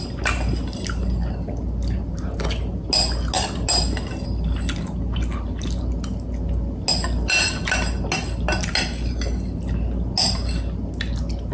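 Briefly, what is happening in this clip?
Metal spoon scraping and clinking against a glass bowl.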